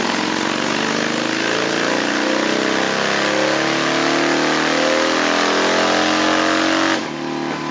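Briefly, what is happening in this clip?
Harley-Davidson 96 cubic inch air-cooled V-twin on stock pipes making a wide-open-throttle pull on a chassis dynamometer.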